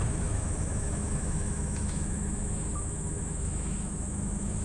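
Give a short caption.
Steady high-pitched insect buzzing over the low steady hum of a truck engine running.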